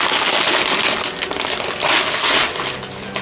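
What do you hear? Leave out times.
Packaging crinkling and rustling as it is handled.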